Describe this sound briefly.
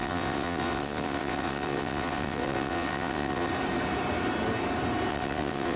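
Steady electric machinery hum with a few steady whining tones from a CNC Swiss-type lathe and its bar feeder running a cycle.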